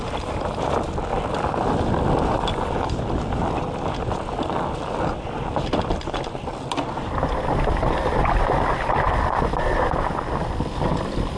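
Rushing wind on a helmet-mounted action camera and tyres rolling over a dirt trail as a mountain bike rides fast downhill, with knocks and rattles from the bike over roots and rocks that come thicker and louder in the second half.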